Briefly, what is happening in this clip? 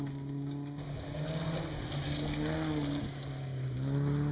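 Engine of a 1400cc-class rally car, held at high revs and coming closer. Its note steps down and climbs again a few times, with gravel hiss under it.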